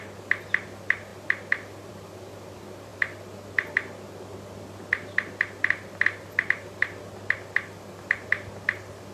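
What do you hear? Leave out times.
Smartphone keyboard clicks as the screen is typed on.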